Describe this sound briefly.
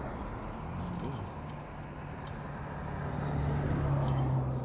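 Small motorized bike engine idling with its exhaust loose.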